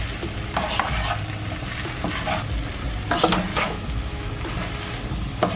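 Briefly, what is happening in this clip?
Fried rice sizzling in a hot wok-style pan while a spatula stirs and scrapes through it, with several scraping strokes at uneven intervals over the steady frying hiss.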